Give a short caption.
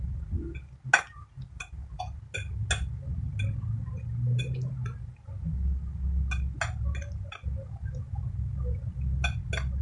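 Fork mashing banana on a plate: irregular, faint clicks and taps of the metal tines against the plate, over a low steady hum.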